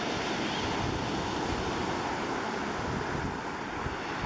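Ocean surf washing in steadily, with wind buffeting the microphone.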